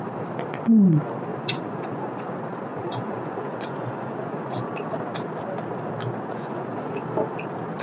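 Close-miked eating: small wet clicks and smacks of lips and teeth sucking and chewing on a curried mutton trotter held in the fingers. About half a second in, a brief loud hum of the voice drops in pitch.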